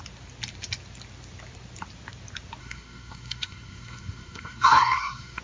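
African grey parrot biting and chewing into an orange slice: faint, scattered small clicks and crunches from its beak. About four and a half seconds in comes a louder, short wavering squeak.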